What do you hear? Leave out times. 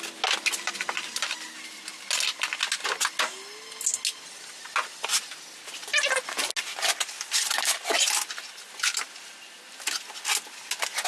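Tools and engine parts clinking and knocking on a sheet-metal workbench as it is cleared by hand.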